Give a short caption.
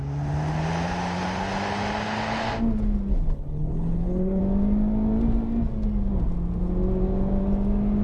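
Honda Civic Type R FK8's 2.0-litre turbocharged four-cylinder engine driven hard through the gears, its pitch climbing under acceleration and dropping at each gear change.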